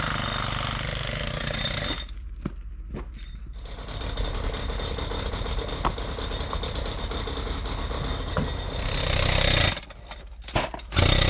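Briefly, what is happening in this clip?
Jackhammer breaking up rock, running in long stretches with brief stops and restarts several times.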